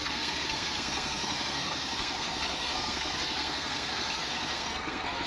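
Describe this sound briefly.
Single-cylinder stationary diesel engine running steadily under load, driving a circular saw that rips a log slab lengthwise into boards. A high saw sound drops out briefly a few times.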